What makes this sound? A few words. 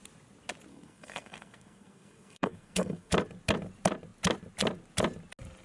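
mortar and pestle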